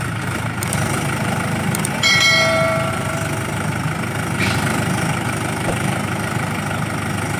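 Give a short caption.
An engine idling steadily.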